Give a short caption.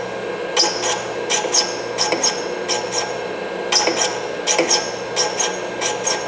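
Valve refacing machine's grinding stone running with a steady hum while the stem tip of a new Model T valve is swept across it, grinding the stem to length.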